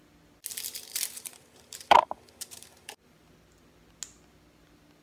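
Plastic lip gloss tube handled close to the microphone and opened: a run of scratchy, crackly clicks with one sharp, loud click about two seconds in, then a single light tick a little after four seconds. A faint steady hum lies under it.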